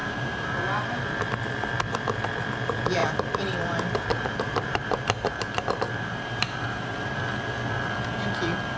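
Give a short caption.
KitchenAid tilt-head stand mixer with a wire whisk beating cream cheese, butter and powdered sugar.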